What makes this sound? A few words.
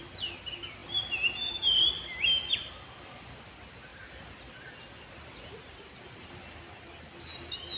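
bulbul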